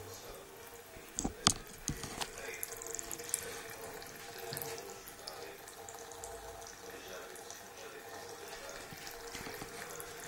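A bathroom tap running steadily in a thin stream into a sink, with a few sharp knocks about one and a half seconds in.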